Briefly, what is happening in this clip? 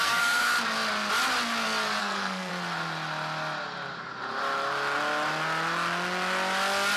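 Naturally aspirated Alfa Romeo race car engine heard from inside the cockpit, running loud under hard driving, its pitch climbing and dropping as it accelerates and shifts.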